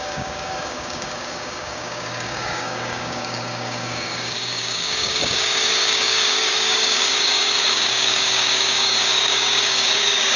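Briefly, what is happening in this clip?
A handheld power joiner's electric motor running at speed with a steady high whine while it cuts joinery slots in walnut boards.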